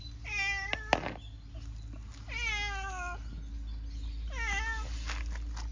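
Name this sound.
cat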